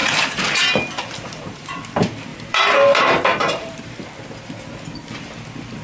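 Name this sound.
pouring water, hearth tools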